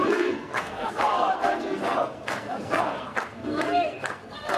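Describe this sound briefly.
A crowd of protesters chanting slogans together in loud, rising and falling phrases.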